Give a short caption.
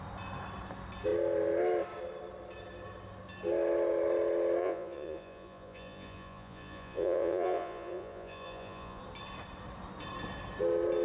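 Everett Railroad No. 11, a 2-6-0 Mogul steam locomotive, sounding its chime steam whistle for a road crossing.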